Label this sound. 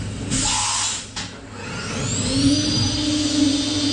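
CNC machine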